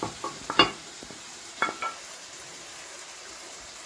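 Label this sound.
utensils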